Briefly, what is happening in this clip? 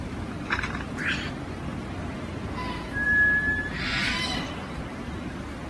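Superb lyrebird giving a string of short, noisy mimicked calls.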